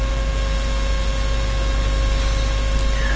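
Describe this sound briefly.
Steady electrical mains hum on the recording.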